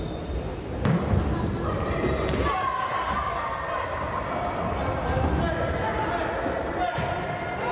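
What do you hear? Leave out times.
Futsal ball being kicked and bouncing on the hard floor of an echoing sports hall.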